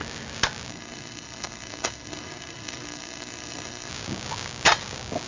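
Three sharp metallic clicks from a Hotchkiss M1914 machine gun's feed as a cartridge feed strip is worked into it: one under a second in, one about two seconds in, and a louder one near the end.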